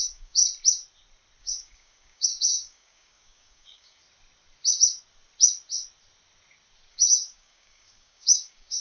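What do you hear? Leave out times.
A bird chirping repeatedly.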